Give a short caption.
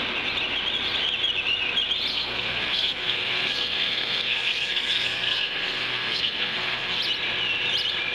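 Wild songbirds chirping and singing in the surrounding woods, a dense overlapping chorus of small high calls. A thin steady tone comes and goes.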